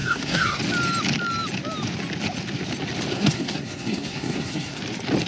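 Border collie puppies whining in a wire crate, a quick run of short high whimpers in the first two seconds that then stops. Under them, a plastic wagon's wheels rumble over snowy pavement and the crate rattles and knocks.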